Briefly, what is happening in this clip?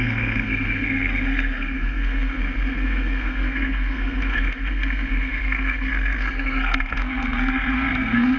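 Honda Hornet motorcycle engine on the move, over steady road and wind noise.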